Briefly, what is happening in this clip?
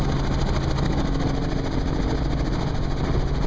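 Cabin noise of a small piston-engined Robinson helicopter running.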